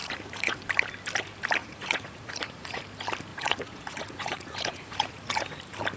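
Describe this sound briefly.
Shiba Inu lapping water from a stainless steel bowl.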